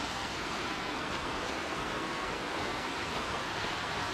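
Steady rush of falling water from a waterfall or mountain torrent, a continuous even roar that swells up over the first second.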